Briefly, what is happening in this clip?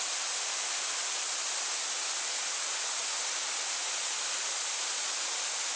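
Waterfall cascading over a rock ledge into a pool: a loud, steady rushing hiss of falling water, bright and high in tone.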